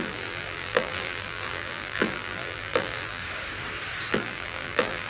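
Laptop touchpad clicking as strokes are drawn by hand on screen: six short, sharp clicks at uneven intervals, roughly a second apart, over faint hiss.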